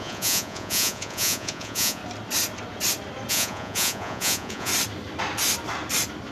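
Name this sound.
spray can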